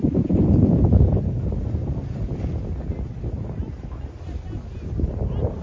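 Wind buffeting the microphone as a low rumble, with a strong gust starting about a third of half a second in that eases after a second or so, then a steadier lower rumble.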